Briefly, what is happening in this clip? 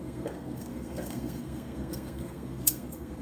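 Knife and fork cutting into a breadcrumbed fried chicken drumstick on a china plate: scattered small clicks of cutlery and crust over a steady low hum.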